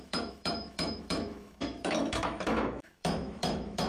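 Steel hammer striking a drift against the outer race of a wheel bearing, driving it into a motorcycle's rear wheel hub. About a dozen sharp metallic blows come at roughly three a second, each with a brief ring, with a short pause about three seconds in.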